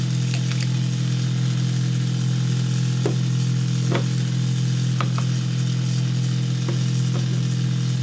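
A steady low electrical hum with a buzzing row of overtones, with a few faint short clicks.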